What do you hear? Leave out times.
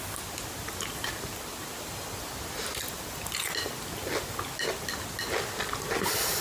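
A person chewing a mouthful of noodles and zucchini, faint.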